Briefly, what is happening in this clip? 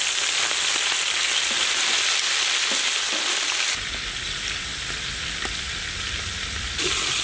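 Chicken drumsticks frying and sizzling steadily in butter in a large iron wok over a wood fire, with a few light knocks.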